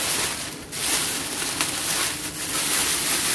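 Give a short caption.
Thin plastic carrier bags rustling and crinkling as hands pull them open and unwrap a bagged package. The crinkling comes in uneven swells.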